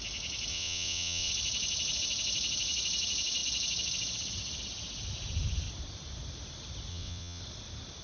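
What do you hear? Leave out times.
Insect chorus in summer woods.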